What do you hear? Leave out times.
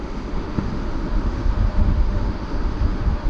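Steady low rumbling background noise with no clear events, and a faint high tone that comes and goes.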